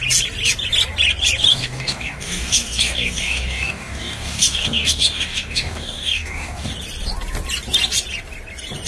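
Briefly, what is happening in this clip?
A flock of budgerigars chirping and chattering, with a steady stream of short, high, overlapping calls.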